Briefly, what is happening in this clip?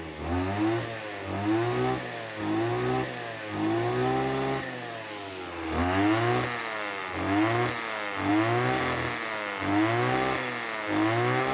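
Robin NB262 brush cutter's 26cc two-stroke engine revved in quick repeated throttle blips.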